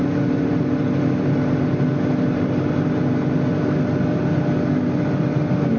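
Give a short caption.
Randon backhoe loader's diesel engine running at working speed, heard from the operator's cab.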